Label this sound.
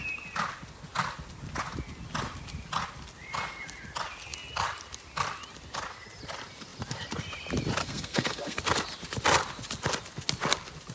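horse hooves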